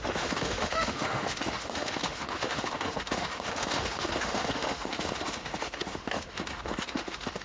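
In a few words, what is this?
horse hooves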